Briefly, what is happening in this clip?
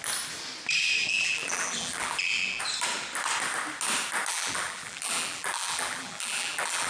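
Table tennis rally.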